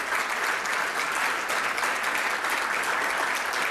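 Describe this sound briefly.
Audience applauding: a long, steady round of clapping from many people.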